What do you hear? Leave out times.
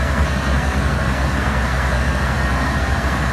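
Diesel engines of a railway track-construction train's maintenance machines running steadily with a deep, even hum.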